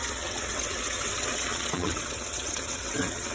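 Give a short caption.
Beaten egg sizzling in hot oil in a non-stick pan: a steady frying hiss.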